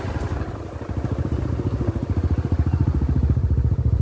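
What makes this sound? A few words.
motorcycle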